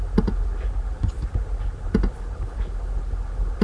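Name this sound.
computer mouse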